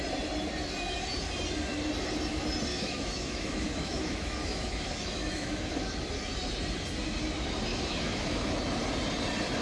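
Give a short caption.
Freight cars rolling past at a grade crossing: a steady rumble and clatter of steel wheels on rail.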